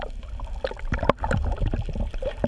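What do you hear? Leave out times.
Water sloshing and gurgling around a camera held just below the surface, with scattered small clicks.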